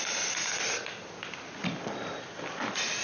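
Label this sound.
spray paint can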